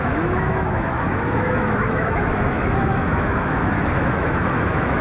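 Steady rush of a waterfall pouring from a cave ceiling into a pool, with faint voices of bathers in the first half.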